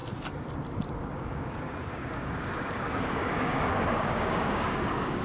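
A vehicle passing: a rushing noise that swells to a peak about three and a half seconds in, then drops away near the end.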